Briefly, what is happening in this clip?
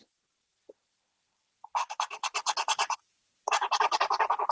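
Coloring in on paper.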